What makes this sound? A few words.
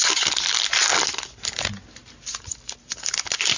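card pack wrapper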